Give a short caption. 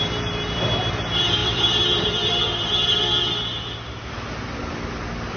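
Car service workshop noise.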